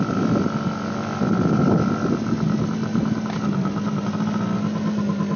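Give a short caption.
Small youth ATV engine running as it is ridden, its pitch dipping and climbing again several times as the throttle is eased off and opened.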